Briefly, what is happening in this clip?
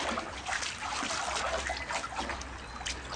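Husky wading through shallow water in a paddling pool, her paws splashing and sloshing in quick, irregular steps.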